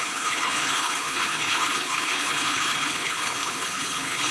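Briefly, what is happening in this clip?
Vertical band sawmill running and sawing a log lengthwise into boards: a steady, continuous machine noise from the band blade cutting through the wood.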